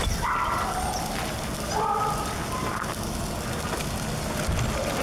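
Footsteps and a pet stroller's wheels rolling over a gritty road, with scattered clicks and thumps and a few short, high squeaky tones.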